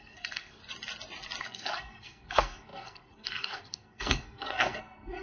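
Cardboard trading-card box being opened and its foil packs pulled out by hand: rustling and crinkling with a few sharp taps as the packs are set down on the table.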